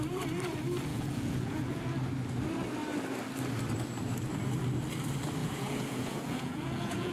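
Brushless electric motor of a ProBoat Recoil 26 RC boat whining, its pitch wavering up and down with the throttle as the boat runs through the waves, over a steady low hum and wind on the microphone.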